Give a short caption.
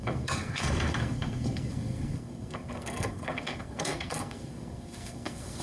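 Metal lever door handle being worked, the latch clicking and the door knocking in its frame in a string of sharp clicks.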